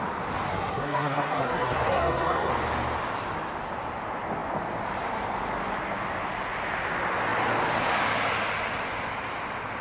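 Street traffic: a steady wash of tyre and engine noise from passing cars, swelling about two seconds in and again near eight seconds, with a low engine hum under it for the first three seconds.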